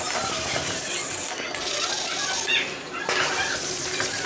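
Whiteboard eraser rubbing marker ink off a whiteboard: faint wiping strokes with short breaks between them.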